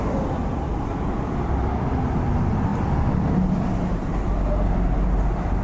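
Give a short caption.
Steady road-vehicle noise: engine hum and tyre rumble of cars in traffic, the hum slowly rising and falling.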